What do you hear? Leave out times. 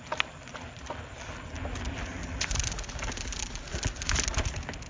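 A 1976 Grip Shift Cobra Pacific bicycle being ridden on asphalt: a steady low rumble of tyres and wind on the microphone, with scattered clicks and rattles.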